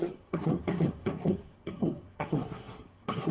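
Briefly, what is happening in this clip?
Chalk writing on a blackboard: a quick, irregular series of short taps and scrapes as the chalk stick strikes and drags across the board.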